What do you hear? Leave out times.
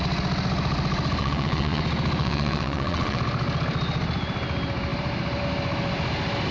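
Farm tractors with diesel engines running steadily as they drive past in a slow procession.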